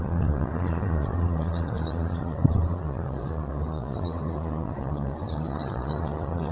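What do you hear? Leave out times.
Outdoor ambience: birds chirping in short repeated bursts over a steady rushing background noise.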